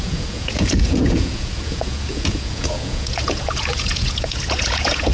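A small smallmouth bass splashing and thrashing at the surface beside an aluminum boat as it is reeled in, in a run of short splashy ticks in the second half. A single dull thump about a second in is the loudest sound.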